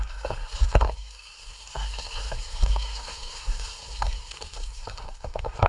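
Wind buffeting a helmet-mounted camera's microphone as a deep, gusting rumble, with scattered crunching footsteps and knocks on loose frozen gravel. No motorbike engine is running.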